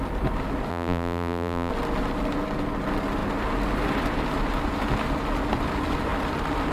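Car driving on a wet road in rain, heard from inside the cabin: steady engine and tyre noise with rain on the windscreen.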